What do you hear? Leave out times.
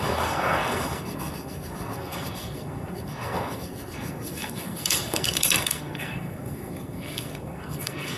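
Coloured pencils rubbing and scratching on paper as a drawing is shaded.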